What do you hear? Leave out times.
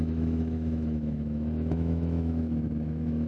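BMW R1250GS Adventure's boxer twin engine accelerating hard and easing off on twisty mountain road corners, its pitch climbing and falling again and again.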